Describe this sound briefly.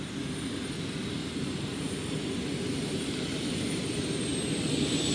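JetCat P220-RXi model jet turbine running with a high whine over a rumble during a takeoff run.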